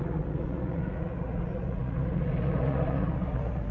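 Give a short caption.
Steady hum of a multirotor camera drone's propellers.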